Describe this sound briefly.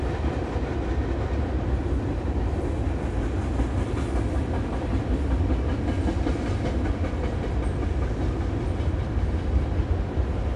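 Freight train cars rolling past.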